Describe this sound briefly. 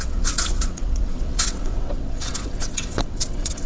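Small handling noises of picking a surface-mount capacitor out of the parts stock with tweezers: soft scratchy rustles.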